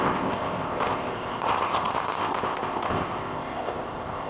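Aerial fireworks going off: a sharp bang about a second in, then a rapid run of about a dozen sharp cracks over the next two seconds, fading away after that.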